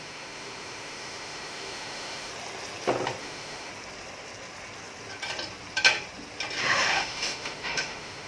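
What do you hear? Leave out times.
Half-cooked basmati rice scooped with a wire spider strainer and tipped into a wide pan, over a steady faint hiss.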